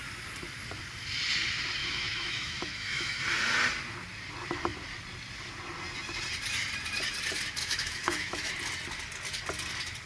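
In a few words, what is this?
car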